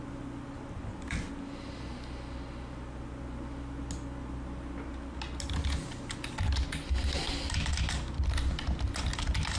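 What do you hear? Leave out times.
Typing on a computer keyboard.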